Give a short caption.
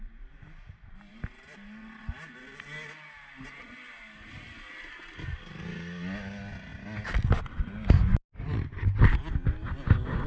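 Husqvarna 125 motocross bike's two-stroke engine revving up and down as it is ridden round a dirt track, with rises and drops in pitch through the throttle and gears.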